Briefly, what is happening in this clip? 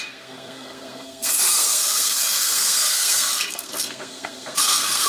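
Table saw ripping wooden boards along the fence.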